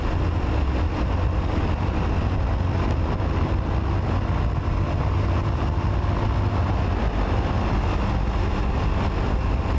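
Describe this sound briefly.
Husqvarna SMS 630 supermoto's single-cylinder engine running at speed, heard from a handlebar-mounted camera with heavy wind rumble on the microphone.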